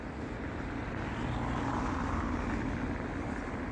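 A vehicle passing close by: a noisy rush that swells to its loudest about halfway through and then fades.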